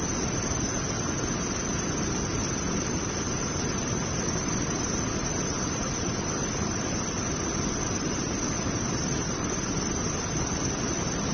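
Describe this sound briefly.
Dense, steady chorus of night-singing crickets, a continuous high shrill.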